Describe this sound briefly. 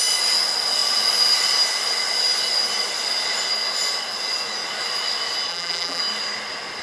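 Container wagons of a long intermodal freight train rolling past on a curve, their wheels squealing in several steady high-pitched tones.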